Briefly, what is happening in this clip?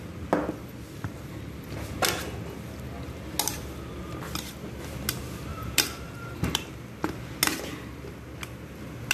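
Metal spoon stirring raw chicken pieces in a stainless steel bowl, knocking against the bowl in a dozen or so irregular sharp clinks.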